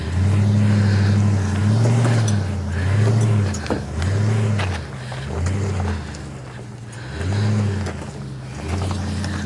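A vehicle's engine labouring up a steep, rough dirt slope, surging and easing again and again as the throttle is worked.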